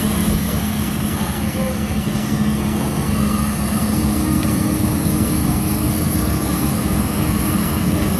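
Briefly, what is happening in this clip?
Vehicle engine running steadily, with an even noise and a low steady hum.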